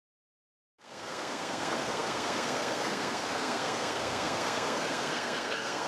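Heavy rain falling in a steady, even hiss that fades in about a second in.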